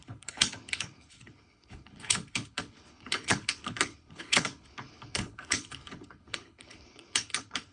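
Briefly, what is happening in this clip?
Vintage ratcheting PVC pipe cutter being pumped through a PVC pipe.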